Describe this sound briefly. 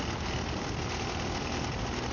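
Racing kart engine running continuously under load, its pitch shifting with the throttle.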